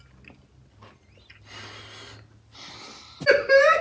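Mostly quiet, with a few faint breaths from a man chewing a mouthful. Near the end comes a short, high-pitched vocal exclamation.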